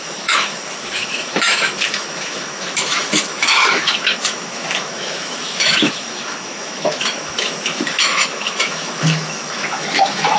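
Metal utensils and dishes clinking, in irregular sharp clinks a second or two apart.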